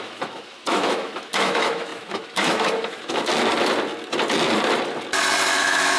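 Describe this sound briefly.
Woodworking sounds in quick succession.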